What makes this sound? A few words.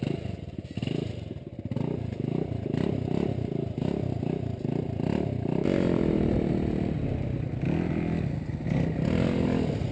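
scooter engine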